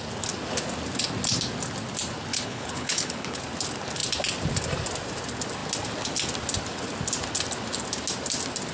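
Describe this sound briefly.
Steady rain.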